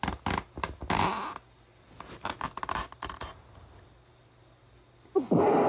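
Inflated balloon belly under a shirt and tie being handled, rubbing and squeaking against the fabric in quick clusters. About five and a half seconds in, a sudden loud bang, the balloon belly bursting, with a long fading tail.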